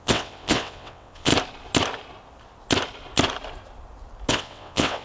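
Dye M3+ paintball marker firing eight sharp shots in four quick pairs, each pair about half a second apart. These are test shots over a chronograph to check the velocity just after it was adjusted.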